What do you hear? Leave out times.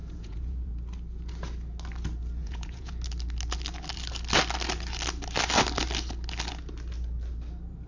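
Plastic cello-pack wrapper of 2020 Panini Mosaic football cards crinkling and tearing as it is ripped open by hand.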